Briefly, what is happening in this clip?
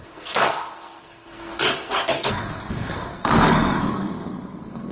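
Fingerboard being popped and landed on a plastic stair-set ramp and tabletop: about eight sharp clacks of the board and its small wheels striking, with rolling and scraping between them.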